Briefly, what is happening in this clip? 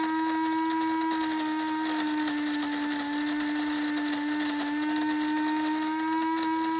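Cuisinart Supreme Grind automatic burr mill grinding whole coffee beans: a steady electric motor whine over the hiss of beans being ground, its pitch creeping slowly upward.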